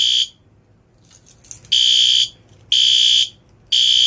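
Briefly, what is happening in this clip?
Fire alarm horn strobe sounding the temporal-3 evacuation pattern, set off by the manual pull station.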